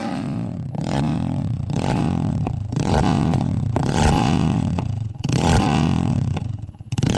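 250Z motorcycle engine revved in a series of quick throttle blips, the pitch dropping back after each one.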